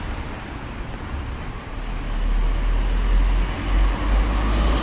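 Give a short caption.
Street traffic.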